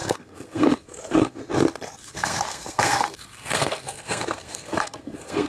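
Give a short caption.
A person biting and crunching mouthfuls of crushed ice chunks, close to a clip-on microphone.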